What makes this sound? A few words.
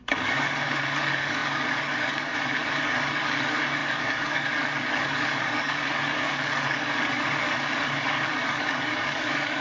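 blender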